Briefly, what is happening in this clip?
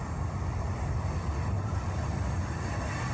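Union Pacific freight train's covered hoppers and loaded lumber flatcars rolling past close by: a steady, continuous rumble of steel wheels on the rails.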